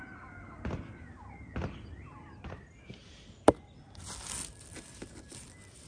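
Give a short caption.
Metal spoon clinking against an enamel bowl and dish while scooping meat filling.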